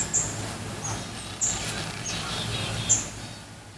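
Close rustling and crunching noise that fades near the end, with a bird's short high chirps throughout, some in quick runs of five or six.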